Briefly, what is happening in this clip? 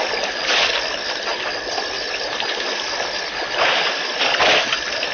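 Night-time waterhole ambience with a herd of African elephants drinking at the water's edge.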